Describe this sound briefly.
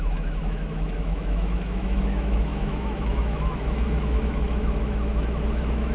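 Vehicle engine and road rumble heard from inside the cab while driving slowly.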